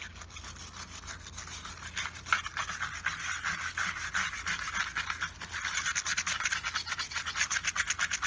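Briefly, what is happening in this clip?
A hand brush scrubbing rapidly back and forth over the plastic top of a lead-acid truck battery, a continuous scratchy rubbing. It is cleaning dirt and corrosion off the case.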